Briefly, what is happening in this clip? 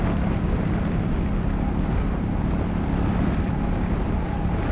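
Adventure motorcycle engine running at a steady cruising speed, with wind noise buffeting the microphone. The engine's tone holds steady throughout, under a constant rush of wind.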